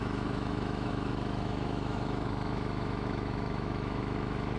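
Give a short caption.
Gas two-stage snowblower running steadily under load as it clears snow and throws it out the discharge chute.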